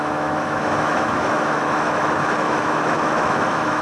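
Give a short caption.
Motorcycle engine running under way with wind rushing over the microphone.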